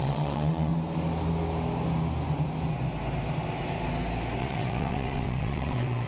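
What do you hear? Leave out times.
Flightline tow tractor's engine running steadily under load as it tows a weapons trailer, its pitch wavering slightly.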